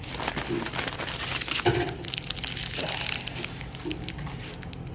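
Brown paper bag rustling and crinkling as a hand rummages inside it and pulls out a snack bar in a crinkly plastic wrapper: irregular crackles throughout.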